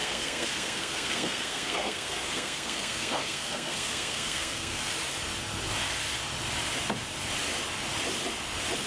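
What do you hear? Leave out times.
Pressure washer jet spraying water onto a boat's fiberglass step, a steady loud hiss of spray against the hull as moss and grime are blasted off.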